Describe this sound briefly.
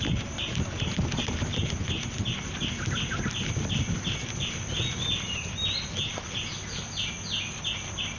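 Guinea pig chewing fresh green grass close to the microphone: steady, irregular crunching and rustling of the blades.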